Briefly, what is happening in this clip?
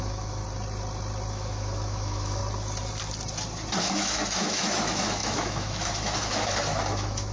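Diesel engines of a farm tractor and a JCB backhoe loader running steadily.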